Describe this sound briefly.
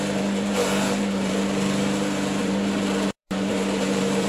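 An engine running at a steady speed.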